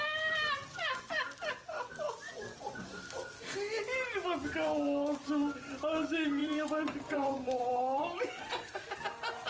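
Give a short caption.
A man's drawn-out, playful vocal exclamations and hums with no clear words, wavering up and down in pitch.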